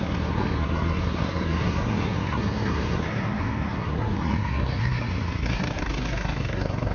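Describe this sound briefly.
Go-kart engine running under throttle, heard from the driver's helmet, its pitch rising and falling as the kart speeds up and slows for corners.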